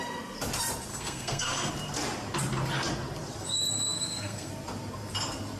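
A door being opened as people walk through: a few knocks and clatters, then a brief high squeak about three and a half seconds in, over a steady low hum.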